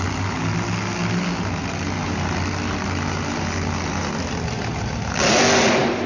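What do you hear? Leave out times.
Monster truck's big supercharged V8 engine revving up and down repeatedly, echoing in an arena.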